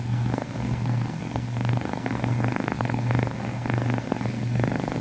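A kitten purring quietly while being stroked, a low steady buzz that pauses and resumes with each breath.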